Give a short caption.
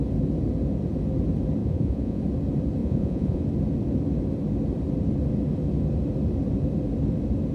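Steady cabin rumble of an Airbus A320 climbing after takeoff: jet engine and airflow noise heard from a seat over the wing, with a faint steady hum of engine tones above the low roar.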